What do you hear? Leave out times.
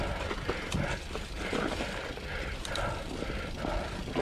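Mountain bike rolling over rough trail: irregular clicks and rattles from the bike over a steady low rumble.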